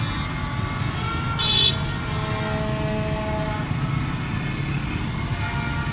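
Road traffic going past: steady engine and tyre rumble as cars drive by close. A short, loud, high-pitched toot sounds just before one and a half seconds in, and fainter horn-like tones are held after it.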